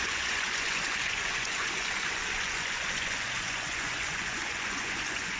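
Small mountain stream running over rocks: a steady, faint rush of flowing water.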